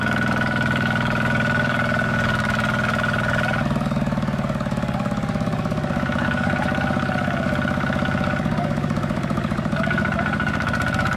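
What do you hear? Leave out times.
Two-wheel walking tractor's single-cylinder diesel engine running steadily under load, hauling a loaded trailer through deep mud.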